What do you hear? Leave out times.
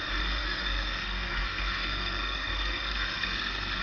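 Snowblower engine running steadily in the distance.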